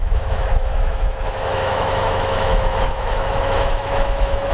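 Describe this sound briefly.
Heavy tractor engine running steadily under load while pulling a disc harrow, a low rumble with a whine on top.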